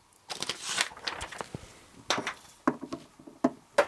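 A sheet of paper being pulled off and handled, rustling, followed by a string of short, light clicks and knocks.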